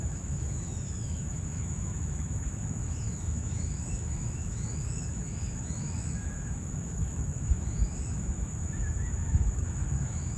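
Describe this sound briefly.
Evening outdoor ambience: a steady high-pitched insect trill.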